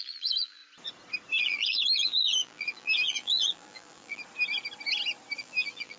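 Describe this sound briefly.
Lesser whistling ducks calling: many shrill, high whistles overlapping in dense bursts with short gaps between them.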